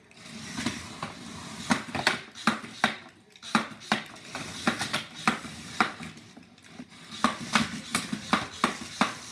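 HEXBUG BattleBots toy robots fighting in a plastic arena: an irregular run of sharp plastic clacks and knocks, several a second, as the bots ram each other and hit the arena walls.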